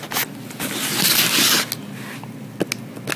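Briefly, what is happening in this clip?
A cardboard box being cut and torn open by hand, with scraping, ripping and rustling of cardboard.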